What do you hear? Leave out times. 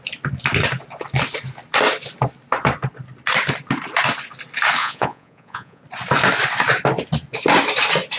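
Plastic wrapping and packs of trading cards being torn open and crumpled by hand: irregular crinkling and ripping in bursts, with short pauses between.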